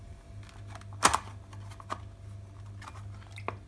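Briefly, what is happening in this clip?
Stainless-steel lid of a cat water fountain being pressed and seated onto its plastic base by hand: a string of light, irregular clicks and knocks.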